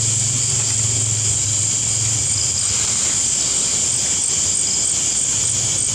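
Crickets and other night insects chirring steadily with a regular pulse, over a faint low hum.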